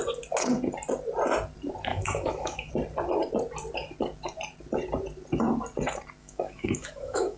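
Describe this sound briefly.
Close-miked wet chewing and lip-smacking of a mouthful of butter chicken and rice.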